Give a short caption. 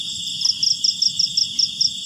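Night-time insect chorus: a steady high-pitched trill.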